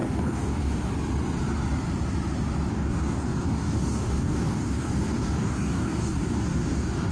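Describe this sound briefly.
Steady wind rumble on the microphone over the wash of ocean surf.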